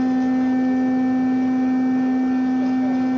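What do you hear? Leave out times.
Electric thickness planer running with a steady hum while planing a reclaimed barn board.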